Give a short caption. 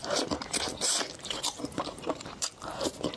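Close-miked eating: a person chewing and biting sauce-coated chicken, with many small wet mouth clicks, and gloved hands tearing the meat apart.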